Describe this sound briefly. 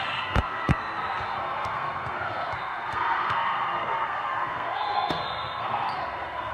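Volleyball tournament din in a large hall: many overlapping voices of players and spectators, with the sharp slaps of volleyballs being hit and bouncing on the court floors.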